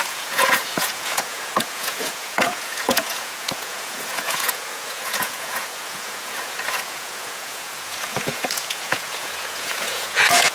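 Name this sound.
chopping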